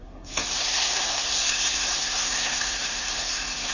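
Mirin-marinated beef hitting a preheated earthenware ttukbaegi with sesame oil: a sudden loud sizzle about half a second in, settling into a steady frying hiss as the meat starts to stir-fry.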